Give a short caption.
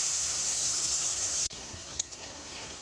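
Water poured into hot frying masala paste in a metal wok, hissing and sizzling as it hits.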